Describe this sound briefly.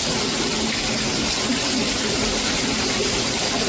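Monsoon thunderstorm rain and gusting wind: a steady, even rush, broken by a few sharp taps.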